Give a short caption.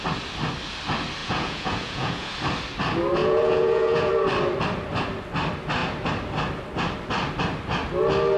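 Steam locomotive working along the line.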